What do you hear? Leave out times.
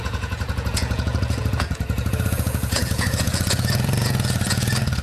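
Motor vehicle engine running loudly at steady revs with a fast, even pulse.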